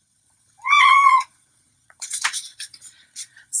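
A house cat meows once, a single short call about a second in. Faint rustling and clicking follow later on.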